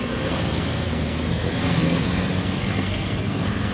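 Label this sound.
truck engine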